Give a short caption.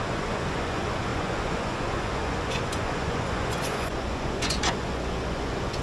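Spoons clinking and scraping against stainless-steel bowls and plates a few times.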